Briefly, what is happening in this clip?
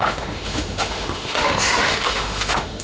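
Pages of a paperback book being turned by hand.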